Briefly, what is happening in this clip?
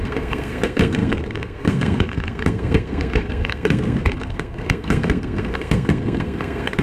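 Aerial firework shells bursting in a dense finale barrage.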